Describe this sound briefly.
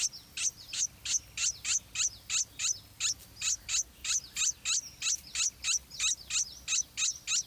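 Stripe-throated bulbul nestling begging for food.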